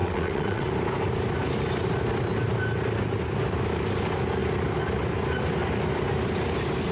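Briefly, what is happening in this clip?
Chance Rides miniature amusement-park train running along its track: a steady engine hum over the rumble of the cars and wheels.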